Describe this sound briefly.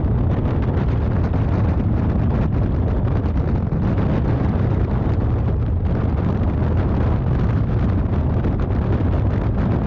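Wind rushing over the microphone of a motorcycle-mounted camera at road speed: a loud, steady, low rush, with the motorcycle's running noise mixed in.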